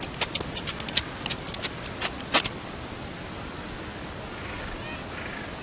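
A rapid run of sharp clicks and taps in the first three seconds, then faint calls of gentoo penguins.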